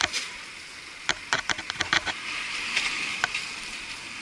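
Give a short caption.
Bicycle and its handlebar-mounted action camera rattling in short bursts of sharp clicks as the bike rolls over tiled and brick sidewalk paving, over a steady hiss of riding and street traffic noise. The sound is muffled by the camera's waterproof housing.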